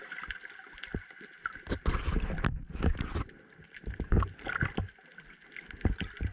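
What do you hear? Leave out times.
Underwater sound picked up by a GoPro in its waterproof housing: water rushing and gurgling past the camera, with irregular muffled knocks and crackles.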